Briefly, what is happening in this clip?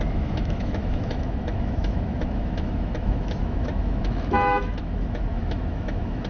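Steady cabin noise from inside a car moving at low speed: engine and tyre rumble with the air conditioner running.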